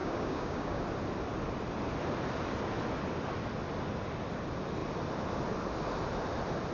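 Ocean surf breaking and washing over the rock ledge, a steady rushing noise.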